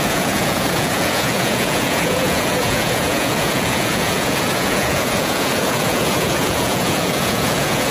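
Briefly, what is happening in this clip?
Shallow forest stream rushing steadily over a smooth rock ledge in a small cascade.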